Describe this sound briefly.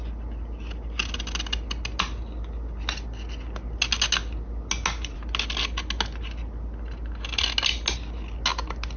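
Hand tools working hard styrene plastic: a fine scriber or blade scraping the edge of a model car floor pan in short strokes.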